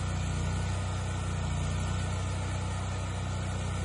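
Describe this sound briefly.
Lincoln engine-driven welder running steadily with a deep, even hum, under load from arc welding hinges onto steel.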